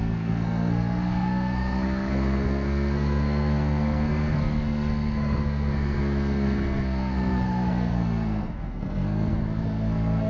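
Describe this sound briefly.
Honda Motocompo scooter's small two-stroke engine running under throttle while riding, its pitch rising and falling in long sweeps.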